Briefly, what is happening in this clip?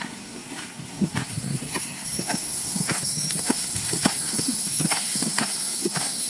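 A ridden horse's hooves on grass turf.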